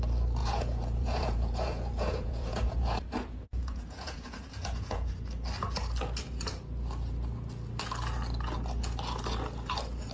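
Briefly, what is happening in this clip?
Close-miked crunching as crumbly, snow-like white ice is bitten and chewed, many sharp crunches in quick succession with brief pauses.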